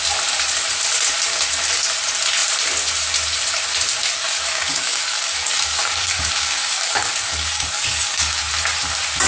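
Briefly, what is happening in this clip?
Sliced onions sizzling in hot mustard oil in a kadhai.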